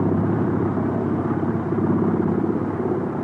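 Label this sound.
wood chipper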